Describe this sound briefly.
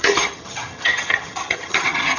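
Metal ladle clinking against a stainless steel mixing bowl and a glass mason jar as a milky jelly dessert is scooped and poured over ice. There are several sharp clinks, with wet pouring and splashing in between.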